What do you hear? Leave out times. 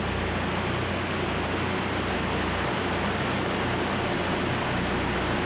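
Steady rush of water and wind with a low engine drone underneath: a boat's motor running under way while towing a wakeboarder.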